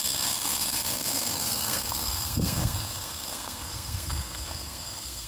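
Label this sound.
hiss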